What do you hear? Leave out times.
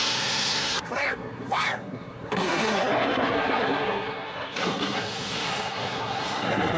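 Action soundtrack: a steady rush of water spray and engine as the car skims the sea.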